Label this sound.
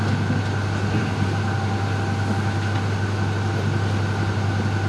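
hum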